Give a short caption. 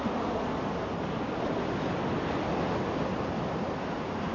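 Ocean surf breaking and washing up a sandy beach.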